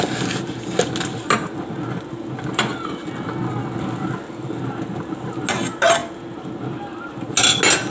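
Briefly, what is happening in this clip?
Kitchen utensils clinking against dishes and a frying pan in scattered sharp knocks over a steady low hum.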